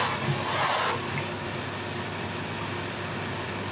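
Two brief rustling swishes in the first second as hands and padded sleeves move while handling a plastic-and-rubber sealing ring, then only a faint steady hiss.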